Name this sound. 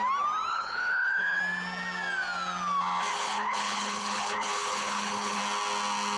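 siren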